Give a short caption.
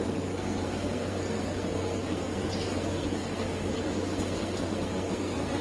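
Chickens chirping and peeping now and then over a steady low hum.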